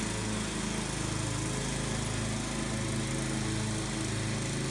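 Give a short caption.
Walk-behind commercial lawn mower's engine running steadily as it cuts grass, with an even, pulsing hum.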